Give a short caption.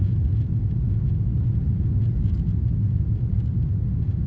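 Steady low rumble of jet engines and rushing air heard inside an airliner cabin during descent on approach to landing.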